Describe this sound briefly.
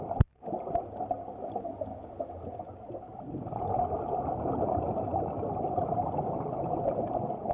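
Scuba regulator exhaust bubbles heard underwater through the camera housing.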